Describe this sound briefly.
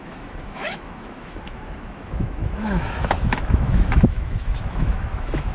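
Sandy sneakers and socks being handled and shaken out by hand.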